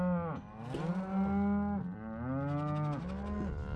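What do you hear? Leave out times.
A herd of cattle mooing and bawling, many long calls overlapping and rising and falling, often several animals at once, with a few sharp knocks in between.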